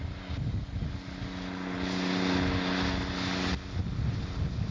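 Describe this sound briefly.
Diesel engine of a railway ballast regulator running as the machine works along the track.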